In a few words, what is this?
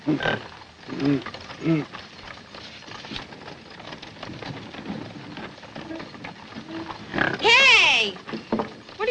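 gorilla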